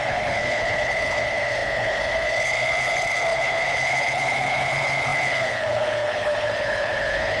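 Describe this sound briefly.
Yizhan Tarantula X6 quadcopter's motors and propellers whining steadily, heard from the camera on board.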